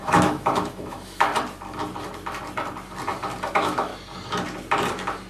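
A hand screwdriver driving small self-tapping screws to fasten a minibar drag hinge, making a series of short, irregular scraping sounds.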